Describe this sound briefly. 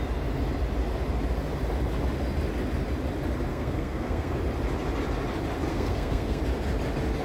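Autorack freight cars rolling past at track side: steel wheels running on rail in a steady, continuous noise.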